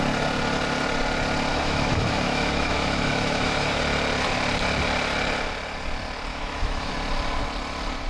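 Small petrol generator powering an electrofishing rig, running steadily at an even speed.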